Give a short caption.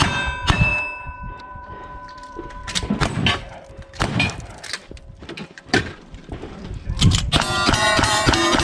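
A string of gunshots in quick bursts, each answered by the ring of struck steel targets at a few fixed pitches.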